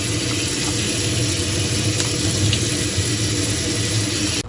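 Kitchen tap water pouring over a plastic tray of tofu noodles and splashing into a stainless steel sink as the noodles are rinsed. The running water is steady, then cuts off suddenly near the end.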